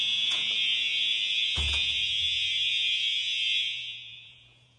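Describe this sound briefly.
Fire alarm horns of an older Cerberus Pyrotronics system sounding a steady, continuous horn tone.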